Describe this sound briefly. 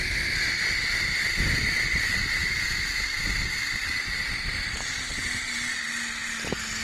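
Zipline trolley pulleys running along the steel cable: a steady high whine that sinks slightly in pitch and loudness, with wind rumbling on the microphone.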